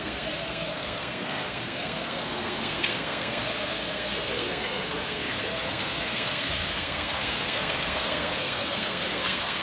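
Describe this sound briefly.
A steady rushing hiss, like rain or falling water, with a faint murmur of voices underneath.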